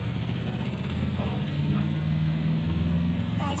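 Steady noise of a motor vehicle engine running, with indistinct voices in the background.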